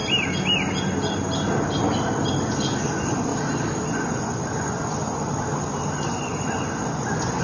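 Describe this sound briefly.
Northern mockingbird singing in short phrases, each repeated several times, some sweeping sharply upward.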